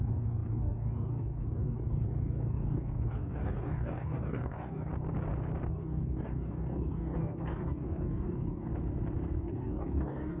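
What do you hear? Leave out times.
Rusi KRY 200cc dirt bike's engine running steadily while the bike rides along at a cruising pace.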